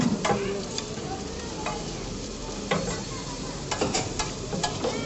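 A metal spoon clicking and scraping against a plate, with several sharp clicks scattered through, over a steady hiss of background noise.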